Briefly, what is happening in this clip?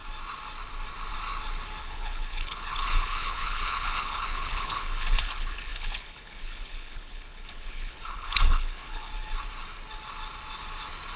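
Wind buffeting a helmet-mounted action camera on a mountain-bike descent, with bike tyres rolling and crunching over a dirt trail. A couple of sharp knocks come from bumps along the way.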